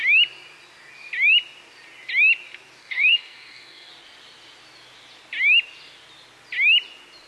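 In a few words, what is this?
nuthatch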